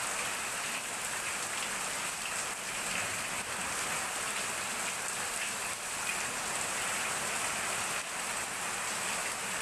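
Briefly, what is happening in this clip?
Heavy rain falling steadily, with runoff streaming off the edge of a corrugated roof.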